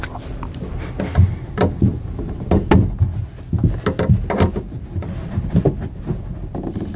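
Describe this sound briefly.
Irregular clicks and knocks of brass air fittings and a hose coupler being handled and set down, with tools shifted in a plastic case.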